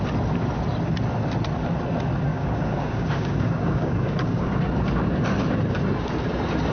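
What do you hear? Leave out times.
Vekoma mine-train roller coaster climbing its chain lift hill, a steady low rumble with scattered sharp clicks from the lift.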